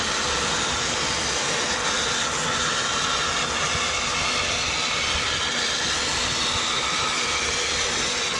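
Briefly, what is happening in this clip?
Vertical bandsaw running steadily, its blade cutting through aluminum angle stock.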